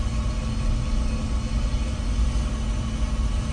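Steady low machine hum with a faint steady tone above it, unchanging throughout.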